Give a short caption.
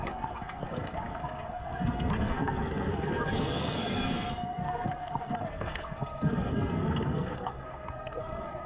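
Scuba regulator breathing underwater.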